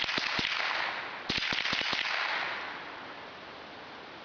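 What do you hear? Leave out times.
.22 rifle firing about a dozen shots in quick, uneven strings, each shot trailing off into a long echo.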